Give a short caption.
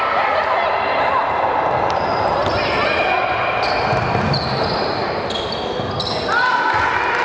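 Live game sound of women's basketball in a large, echoing sports hall: the ball bouncing on the wooden court and players and coaches calling out during play.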